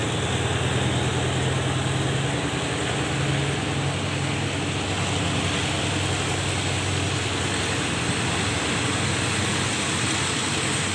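Diesel locomotive engines of a double-headed passenger train running steadily. A deep, even engine hum sits over a continuous rushing noise.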